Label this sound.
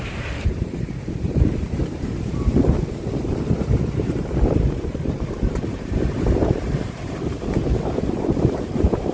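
wind noise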